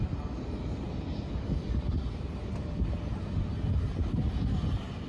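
Embraer E175 regional jet's turbofan engines heard from a distance as it lands, a low, uneven rumble. Gusty wind buffets the microphone.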